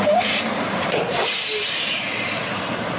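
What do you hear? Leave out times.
Diesel semi trucks running and passing at close range.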